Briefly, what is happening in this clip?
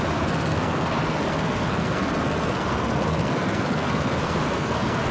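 Navy Seahawk helicopter running with its rotor turning: a loud, steady turbine-and-rotor sound with a rapid, even beat.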